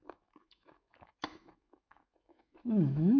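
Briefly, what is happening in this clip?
Close-up mouth sounds of chewing boiled octopus tentacle: scattered wet clicks and short crunchy bursts.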